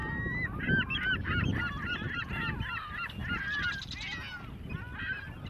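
A crowd of seabirds calling at once: many short, overlapping calls, some rising or falling in pitch, over a low rumble.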